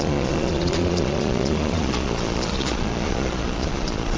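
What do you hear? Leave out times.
Triumph Speed Triple 1050's inline three-cylinder engine pulling hard through one gear.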